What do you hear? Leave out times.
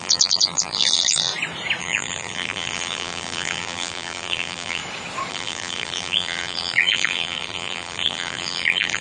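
Birds singing and chirping.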